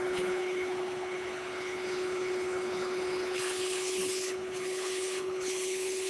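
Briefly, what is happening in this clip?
Fantom Thunder 12-amp upright vacuum cleaner switched on.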